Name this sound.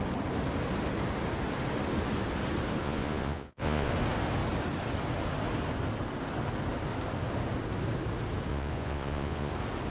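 river water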